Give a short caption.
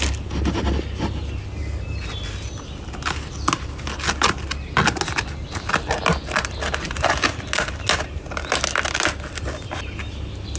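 Aluminium foil being handled and cut with scissors.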